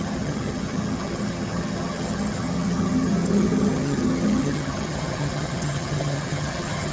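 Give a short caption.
4x4 SUV engines revving and easing off as the vehicles drive through flowing floodwater, over a steady rushing noise.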